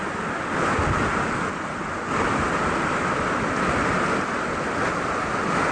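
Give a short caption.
Muddy, rain-swollen stream in spate, rushing fast through a stone channel: a steady, loud rush of water.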